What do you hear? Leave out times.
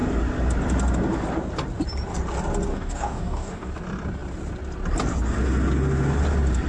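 Land Rover Defender Td5's five-cylinder turbodiesel engine pulling the vehicle slowly over a rough, rutted dirt track, with knocks and rattles as it bumps along. The engine note swells under load several times.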